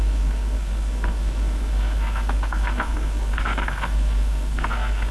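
Paper rustling and crinkling as glossy magazine pages are handled and turned, in several short bursts, over a steady low electrical hum that is the loudest sound throughout.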